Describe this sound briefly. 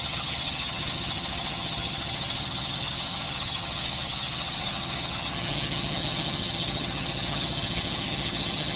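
Large circular sawmill running steadily, with its drive humming low and the big saw blade spinning with a high whine.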